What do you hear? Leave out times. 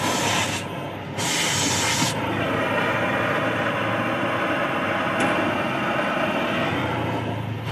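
Oxy-LPG cutting torch hissing loudly as it cuts steel.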